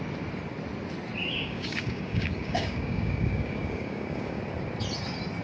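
Outdoor ambience: a steady low rumble with a faint, steady high-pitched tone, and a few short bird chirps scattered through it.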